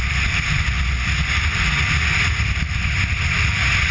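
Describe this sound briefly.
Rally car's engine running hard at speed, its note rising and falling a little several times, under a steady rush of wind and tyre noise.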